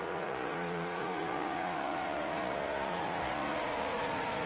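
Supercharged V8 engine of a two-wheel-drive pulling truck running wide open under load as it drags the sled. It is a loud, steady engine note that wavers slightly in pitch.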